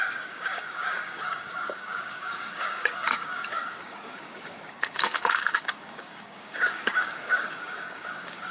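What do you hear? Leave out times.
Young golden tabby tiger gnawing a bone: irregular crunches and sharp cracks as its teeth work the bone.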